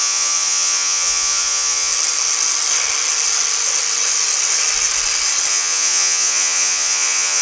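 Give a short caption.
Angle grinder's spinning disc cutting through a bundle of corrugated plastic conduit.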